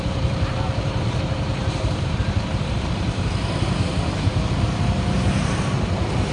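Road traffic noise: the engines of cars, motorcycles and tricycles stopped in a jam, running as a steady low rumble.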